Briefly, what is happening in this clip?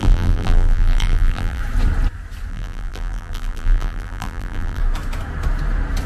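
Typing on a laptop keyboard: a scatter of light, irregular key clicks over a low steady hum.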